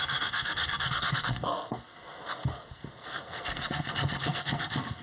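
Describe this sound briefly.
A green scrubbing pad rubbed rapidly back and forth over a silicon bronze skull casting, buffing the bronze colour back through its dark liver-of-sulphur patina.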